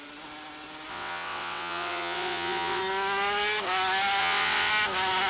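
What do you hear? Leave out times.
Yamaha TZ250 two-stroke twin racing engine heard from on board at high revs, with quick breaks in the note at gear changes.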